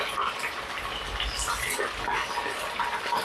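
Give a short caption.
Hot oil sizzling and crackling in a small saucepan as spoonfuls of a ground-meat mixture deep-fry, with a few sharp clicks among the crackle.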